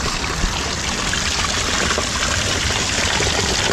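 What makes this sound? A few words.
stream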